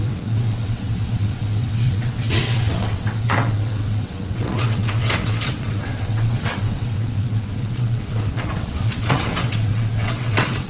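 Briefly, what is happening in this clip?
Plastic clicks and clatters of vertical blind vanes and their headrail being handled and adjusted, coming irregularly, some in quick clusters, over a steady low hum.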